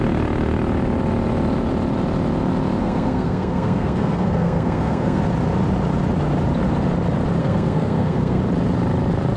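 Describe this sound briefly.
Racing kart engine running hard at race speed, heard close up from on board; its pitch dips and rises again several times as it backs off for the turns and accelerates down the straights.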